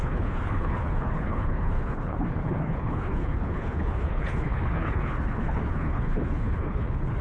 a sidewalk just below the driving surface of the Autobahn allows pedestrians to cross the river Hunte. The sound of passing-by cars at high speed dominates the soundscape.
(Sony PCM D50, Primo EM172)